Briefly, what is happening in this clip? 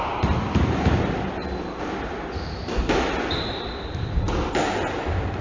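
Squash rally.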